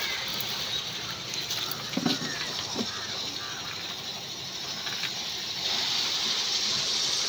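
Fish market background noise: a steady hiss of activity, broken by a short cluster of knocks a little over one and a half seconds in and one more knock about a second later.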